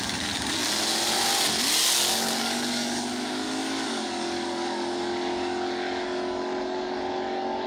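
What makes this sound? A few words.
race car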